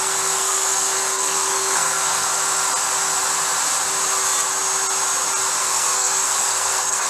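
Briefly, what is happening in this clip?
Router mounted in a router table running steadily with a constant whine over a rushing noise, as box-joint fingers are re-cut to ease a tight fit.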